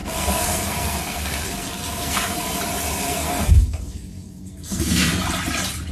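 Kitchen tap running into a glass bowl of fish being rinsed, with a single low thump about three and a half seconds in. The rinse water is then poured from the bowl into a stainless steel sink in a short splash.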